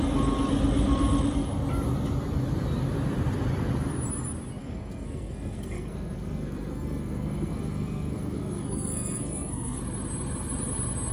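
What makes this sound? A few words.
fire truck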